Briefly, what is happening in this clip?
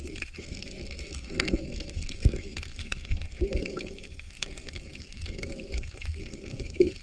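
Muffled water noise picked up by a camera in an underwater housing as a spearfisher swims over seagrass.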